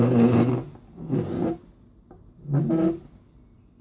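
Plastic toy parts rubbing and scraping as a transforming-robot toy is handled, in three short rasping bursts about a second apart.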